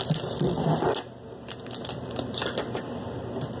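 A small clear plastic bag crinkling as it is handled, in quick irregular crackles through the first second and again in the second half.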